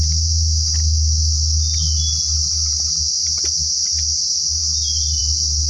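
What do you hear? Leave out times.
Tropical forest ambience: a steady high insect drone.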